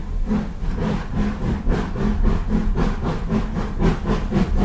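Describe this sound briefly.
Midland 4F 0-6-0 steam locomotive 43924 pulling away with its train.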